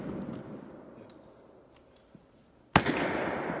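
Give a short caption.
A baseball smacking sharply against a wall and the hardwood floor of a gym during a fielding wall drill: four hard hits, each ringing out in a long echo, with a few lighter bounces between them.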